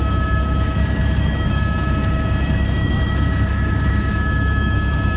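Helicopter in flight, heard from inside the cabin: a steady, loud low drone of engine and rotor, with a constant whine above it.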